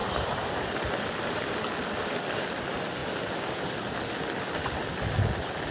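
Steady rain falling on a wet concrete lane and puddles: an even hiss, with a brief low rumble of wind on the microphone about four and a half seconds in.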